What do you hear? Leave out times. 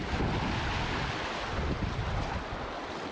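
Sea waves surging and washing against coastal rocks, with wind buffeting the microphone.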